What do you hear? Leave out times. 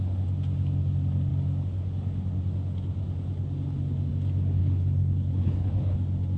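Hörmann WA300 R S4 electric operator driving a Decotherm A SB industrial roller door closed: a steady low motor hum as the slatted curtain rolls down, with a few faint light clicks.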